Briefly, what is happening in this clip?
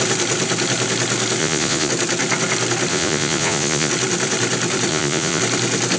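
Typewriter typing rapidly.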